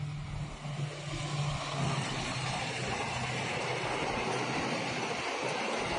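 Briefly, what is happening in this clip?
Sembrani passenger train passing close by.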